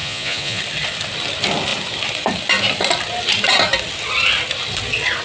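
Masala frying in a pan with a soft, steady sizzle, and several light clicks in the middle as tomato pieces are cut and dropped onto a steel plate.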